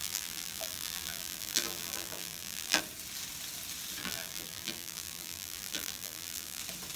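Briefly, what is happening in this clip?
Mojarra fish frying in hot oil in a pan.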